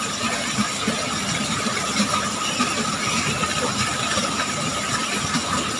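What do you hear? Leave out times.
Steady rush of a small forest stream with a faint steady high tone over it. A few brief rustles and knocks from handling close by.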